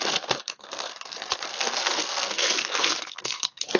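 Clear plastic bag crinkling continuously as hands handle and open it.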